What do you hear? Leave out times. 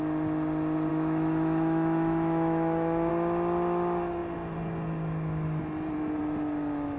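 Triumph Street Triple S inline-three engine heard through an SC-Project SC1-R slip-on exhaust with its dB killer fitted, pulling up through the revs under acceleration.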